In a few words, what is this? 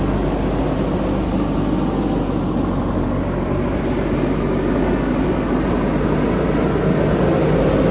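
backhoe engine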